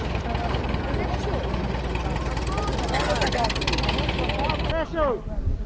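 Farm tractor engine running steadily close by, a low even hum with faint voices over it; the engine sound cuts off abruptly about four and a half seconds in.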